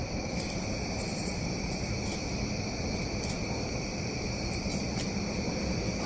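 Steady chorus of night insects, several high tones held without a break, with a few faint ticks as a fillet knife cuts through a fish on a plastic cutting board.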